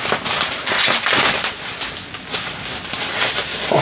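Bubble wrap being handled and pulled open, rustling and crinkling irregularly, with the loudest crinkle about a second in.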